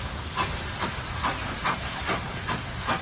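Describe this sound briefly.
GWR Hall-class steam locomotive 4953 Pitchford Hall starting a goods train away: loud steam hiss with exhaust chuffs.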